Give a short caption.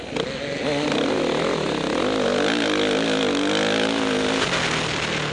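Dirt bike engine heard from on board, revving up and down again and again as the throttle is opened and closed along a dirt trail.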